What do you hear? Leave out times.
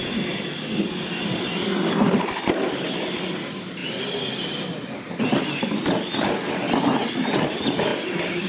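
Electric R/C monster trucks racing across a concrete floor: a high motor and gear whine that shifts in pitch with the throttle, with scattered knocks and clatter from the tyres and chassis.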